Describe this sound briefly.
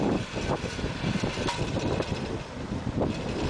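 Wind buffeting the microphone in an irregular, loud rumble, with a few sharp knocks through it.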